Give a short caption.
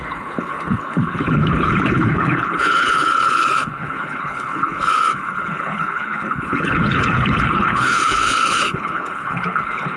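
Scuba regulator breathing heard underwater.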